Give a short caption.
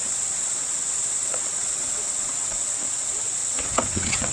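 Steady high-pitched insect drone.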